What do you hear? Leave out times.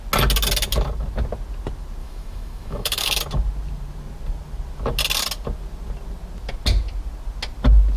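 Ratchet wrench worked in short runs of clicking, about six of them spread out, tightening the steering wheel onto its column. A few sharp knocks fall in between.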